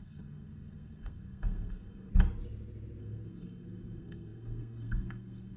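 Irregular small metallic clicks and scrapes of a bent paperclip being worked inside an RV door-latch lock cylinder to push down its last wafer and release it, with one sharp click about two and a half seconds in standing out as the loudest.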